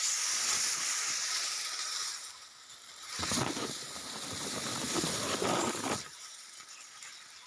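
Grass blades and leaves rustling and scraping against the phone's microphone as the undergrowth is parted. The sound swells, is loudest from about three to six seconds in, then dies down.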